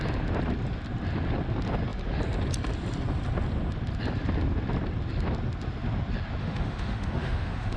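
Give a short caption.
Wind buffeting the microphone of a camera mounted on a road bike ridden at about 22 to 24 mph: a steady, loud, deep rumble with scattered sharp clicks and knocks.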